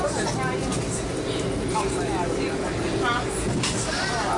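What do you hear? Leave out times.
Interior ride noise of a 1982 Comet IIM passenger coach running along the track: a steady, loud low rumble of wheels on rail, with passengers' voices chattering over it.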